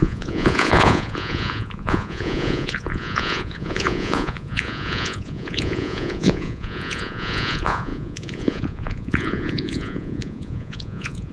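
Hershey milk chocolate bars being snapped into pieces and set into a cake pan, with rustling of the paper and foil wrappers: irregular small snaps, clicks and crinkling.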